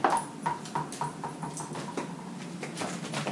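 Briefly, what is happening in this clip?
Boston terrier puppy playing with a rubber ball: light, irregular taps and clicks of the puppy and the ball on the floor.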